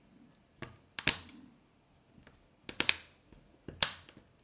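Plastic back cover of a Samsung Galaxy A20e being pressed onto the phone's frame, its clips snapping into place with several sharp clicks in small groups about a second apart.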